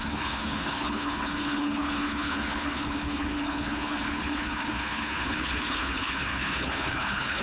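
Aircraft engine noise in flight: a loud, steady running noise with a constant low hum through it.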